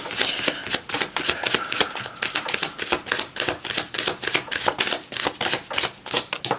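A deck of tarot cards being shuffled by hand: a quick, even run of crisp card slaps, about four or five a second. It stops suddenly a little after six seconds in.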